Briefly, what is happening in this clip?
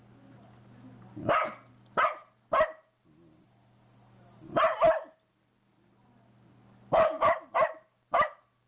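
A dog barking in play, trying to get the other dog to play.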